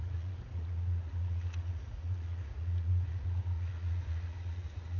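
Wind buffeting the microphone as a low, uneven rumble, over a faint rush of water from the bow wave of a sailing yacht under way.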